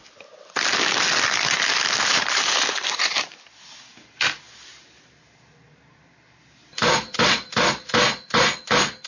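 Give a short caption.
A collapsible silicone pot and its clear lid being handled, with scattered light knocks and clinks and two longer bursts of crinkling, rushing noise.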